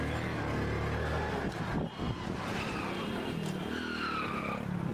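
Motorcycle and other vehicle engines running in a crowded, panicked street, with a high wavering cry heard from about three to five seconds in.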